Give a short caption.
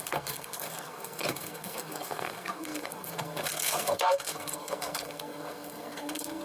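Handling sounds: scattered clicks, knocks and rustles of food packaging and a foil-covered tray being moved on a table.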